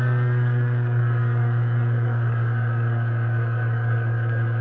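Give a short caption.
Electric motor and propeller of an E-flite Air Tractor RC plane in flight, heard up close from the onboard camera as a loud, steady drone.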